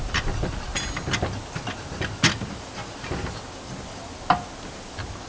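Irregular light metallic clicks and taps as small hand tools and a brass gas-line fitting are handled on a metal grill tray. One click about four and a half seconds in rings briefly.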